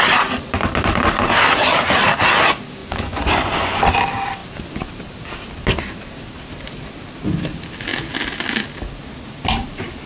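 Cardboard donut box being opened: a stretch of tearing and scraping with sharp clicks for about three seconds, then softer rustles and a few light taps on the cardboard.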